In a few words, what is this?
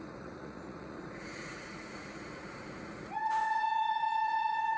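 train horn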